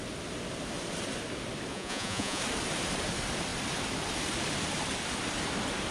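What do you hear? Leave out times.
Whitewater rapids rushing loudly and steadily, heard from the kayak's cockpit with wind and water buffeting the microphone.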